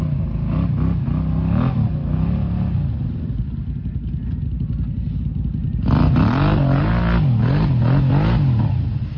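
ATV engine revving up and down as its tires spin in deep mud, the rider working the throttle to drive out of the hole. About six seconds in it revs hardest, rising and falling several times with mud and water spraying, then drops back near the end.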